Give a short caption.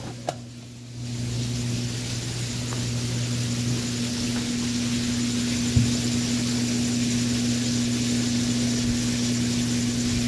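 Steady hum of a top-loading Electrolux washing machine.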